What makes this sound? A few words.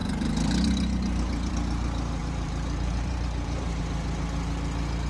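forklift engine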